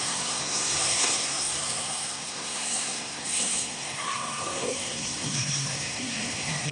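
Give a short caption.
Wood being worked by hand in repeated rasping strokes, such as sawing or planing.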